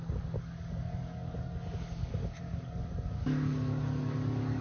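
Outboard motor of a motorboat running at speed, a steady low engine hum under rushing wind and water. About three and a half seconds in the sound cuts to a louder, steadier engine hum as the motor pulls a towed tube through the wake.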